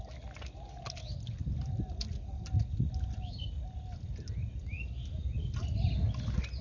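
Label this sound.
bird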